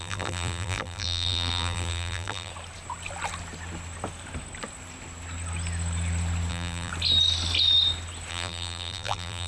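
A bird calls in short bright trills, once early and again louder near the end, over a steady low hum. Scattered knocks and splashes come from a wooden boat as a wire trap is hauled over the side and a paddle is worked.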